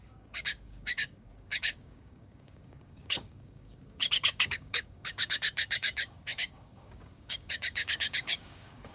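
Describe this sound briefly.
Common myna giving harsh, buzzy begging calls while it gapes for food from a hand.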